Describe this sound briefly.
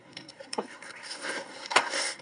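Scattered light clicks and knocks of chopsticks against a ceramic bowl as someone eats at a table, a few of them sharper than the rest.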